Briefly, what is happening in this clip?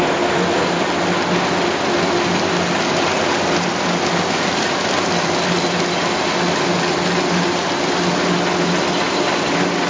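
Automatic paper collator running steadily: a continuous mechanical whirring of its rollers and drive, over a constant low hum.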